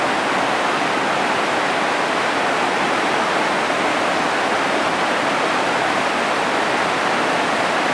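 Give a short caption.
Whitewater rapids of a mountain river rushing over boulders: a loud, steady rush of water that does not change.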